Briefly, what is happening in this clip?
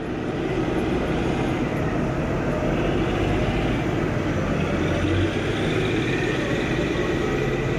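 A 2 ft 6 in narrow-gauge diesel-hauled train rolls slowly into a station, its locomotive and coaches running over the track with a steady rumble.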